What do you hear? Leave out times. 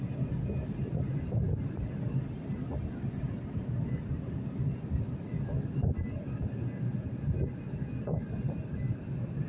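Steady in-cabin road noise of a vehicle cruising on a highway.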